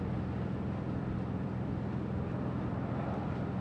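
A steady, low mechanical hum over even outdoor background noise.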